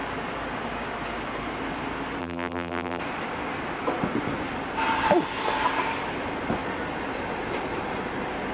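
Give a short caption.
Heat shrink tunnel packing machine running, its blower and conveyor making a steady whooshing hum.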